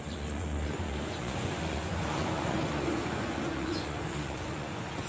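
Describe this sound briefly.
A motor vehicle passing on a nearby road.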